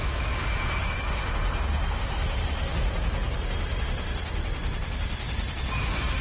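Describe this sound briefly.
A loud, steady low rumble under a dense rushing noise.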